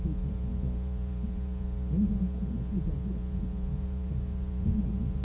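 Steady low electrical hum with faint wavering low tones underneath: the background noise of an old news film's soundtrack.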